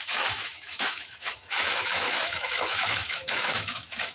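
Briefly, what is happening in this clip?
Plastic snack wrappers crinkling and rustling as they are handled, unfolded and folded: a dense, continuous crackle.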